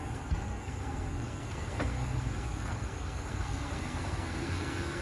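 Jeep Gladiator pickup's engine running low and steady as the truck pulls slowly over a dirt mound off-road. A single short knock about half a second in.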